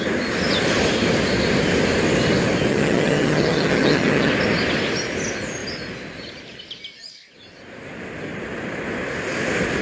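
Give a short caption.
Small bay waves washing up the concrete boat ramp and against the rocks, mixed with wind buffeting the microphone, swelling and easing.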